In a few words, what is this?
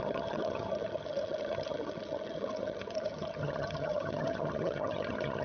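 water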